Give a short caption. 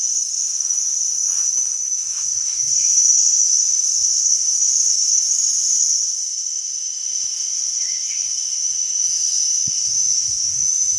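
Steady high-pitched drone of a forest insect chorus, with a fainter, lower thin insect note beneath it for much of the time.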